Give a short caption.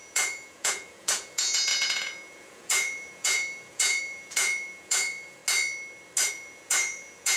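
Hand hammer forging red-hot railroad-spike steel on an anvil.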